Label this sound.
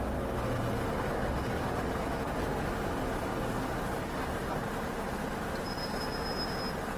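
truck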